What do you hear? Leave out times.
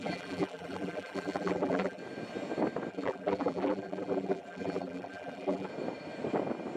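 Electric multiple unit passing, with a steady whine from its motors and irregular clacks of its wheels over rail joints and points.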